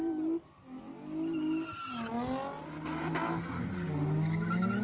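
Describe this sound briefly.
A Pontiac G8's engine revving hard over and over, its pitch climbing and dropping in long sweeps, with tires squealing as the car slides.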